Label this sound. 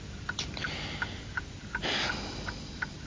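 clock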